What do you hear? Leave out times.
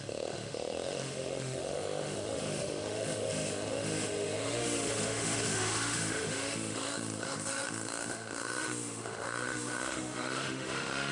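Dirt bike engine running and being revved hard.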